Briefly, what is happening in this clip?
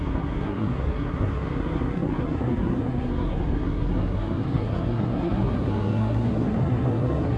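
A motor vehicle's engine running over a steady rush of noise, its pitch climbing and levelling off in steps several times.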